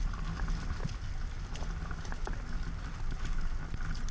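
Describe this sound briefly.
Underwater ambience on a rocky reef: a dense, steady crackle of tiny clicks over a low rumble.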